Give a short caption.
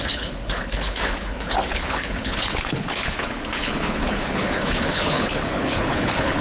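Loaded pallet of plastic produce tubs rolled on a pallet jack across a concrete floor.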